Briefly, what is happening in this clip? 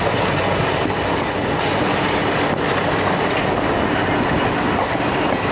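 Steady rumble and clatter of train wheels running on the track, heard from aboard a moving passenger train as it overtakes another train on the next line.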